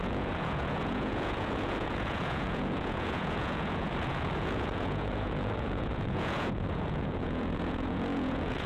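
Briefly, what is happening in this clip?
Motocross bike engine heard close up from the bike itself, loud and revving up and down repeatedly as it is ridden hard around a dirt track.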